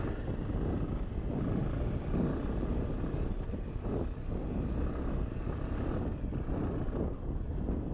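Motorcycle engine running steadily while the bike rides over a rough dirt road.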